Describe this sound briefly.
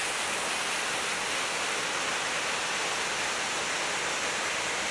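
Waterfall: falling water rushing steadily, with no breaks.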